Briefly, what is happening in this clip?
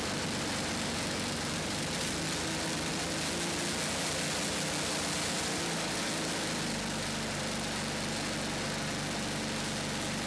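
8 hp Briggs & Stratton single-cylinder engine on a 1979 Toro 826 snowblower running steadily, just restarted while still warm.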